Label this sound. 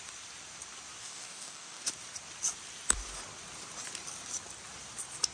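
machete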